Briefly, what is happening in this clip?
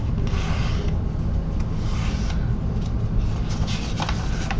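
A sheet of paper being handled and folded, rubbing and rustling in short bursts as creases are pressed in.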